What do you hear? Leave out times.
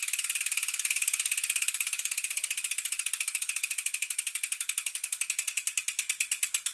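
Bicycle rear hub freewheel ticking as the wheel coasts to a stop.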